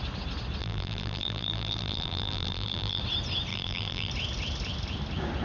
Soundscapes > Urban
sounds of memory
Ambient sounds of singing birds, footsteps on pavement, buzzing insects, barking dogs, vehicles passing by, and distant voices, with an added echo and reverb to give a sense of the past, memory, and recall. Originally recorded with an iPhone and enhanced and edited with BandLab.
birds, soundscapes, field-recording, soundeffects, vehicles, noise, soundscape, atmosphere, ambience, ambient, soundeffect, sound, sounds